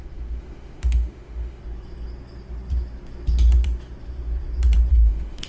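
Scattered clicks from a computer keyboard and mouse: a single click about half a second in, then short clusters of clicks in the second half, each set over a dull low thump.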